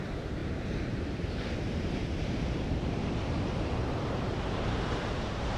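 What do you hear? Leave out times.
Ocean surf breaking and washing up a sandy beach, swelling and ebbing in waves.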